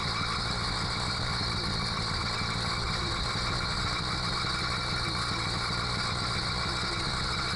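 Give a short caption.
80cc two-stroke engine-kit motor of a motorized bicycle running steadily while the bike is ridden along.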